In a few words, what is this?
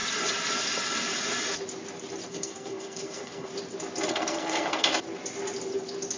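water tap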